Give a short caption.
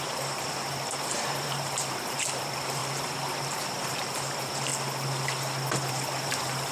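Insects chirring as a steady high-pitched tone, with a low hum that comes and goes.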